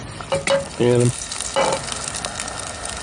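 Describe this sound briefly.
Silicone spatula stirring risotto in a stainless steel pot, with irregular scrapes and taps against the pot.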